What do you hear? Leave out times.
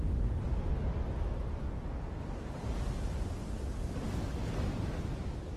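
Stormy sea surf: waves breaking and washing up a shore.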